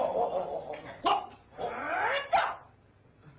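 A man imitating a dog with his voice: whining, then two sharp rising yelps, one about a second in and one about two and a half seconds in.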